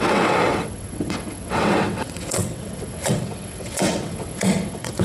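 A bowl of mixed slimes being squished and pressed by hand: a soft, squelchy swell near the start and again about two seconds in, then five sharp, sticky pops about two-thirds of a second apart as the fingers press into the slime and pull out.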